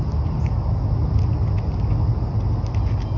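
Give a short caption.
Eastern chipmunk eating black sunflower seeds close to the microphone: an irregular run of small crisp clicks and crackles as it picks through and cracks the seed shells. A steady low rumble runs underneath.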